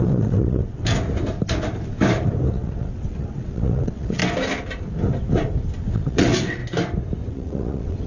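Flathead screwdriver prying a plate out of a sheet-steel filing-cabinet drawer: about half a dozen short metal scrapes and clanks at irregular intervals, with the drawer rattling.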